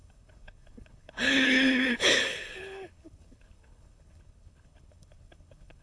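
A person's loud, breathy vocal outburst about a second in, lasting about a second and a half, amid faint scattered clicks of fishing rods being handled on a boat deck.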